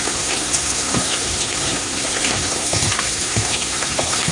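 Battered chicken pieces deep-frying in a pan of hot oil: a steady sizzle full of small crackles and pops.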